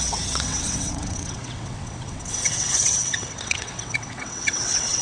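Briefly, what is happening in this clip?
Hooked carp thrashing and splashing at the surface of the pond.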